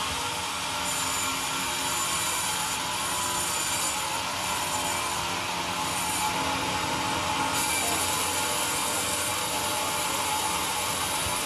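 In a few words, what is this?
bandsaw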